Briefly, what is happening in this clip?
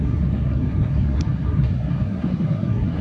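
Steady low rumble of a jet airliner heard from inside the passenger cabin: engine and airflow noise, with a faint steady whine over it.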